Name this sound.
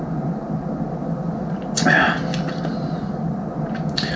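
breath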